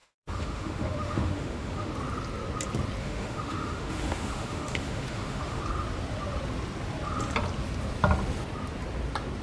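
Raw beef chunks being dropped by hand from a colander into a pressure cooker: soft wet drops and a few short clicks over a faint steady background. At the very start the last of a frying sizzle fades out.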